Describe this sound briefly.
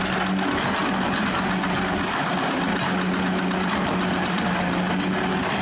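Caterpillar 336D L excavator's diesel engine running steadily while the machine digs.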